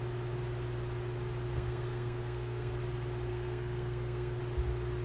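Steady low electrical hum with a thin higher tone over a faint hiss, and a faint soft knock about four and a half seconds in.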